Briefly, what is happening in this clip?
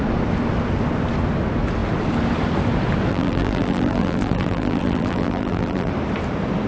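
Shallow ocean surf washing over sand and around rocks, a steady rush of water.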